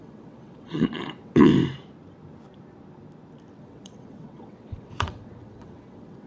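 A man clearing his throat twice in quick succession, loudly, about half a second in. A single shorter, sharper sound follows past the middle, then faint clicks as he eats from a spoon.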